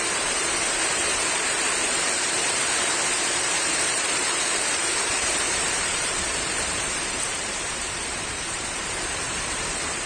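Heavy storm rain, a steady rushing hiss that swells as it begins and eases slightly past the middle.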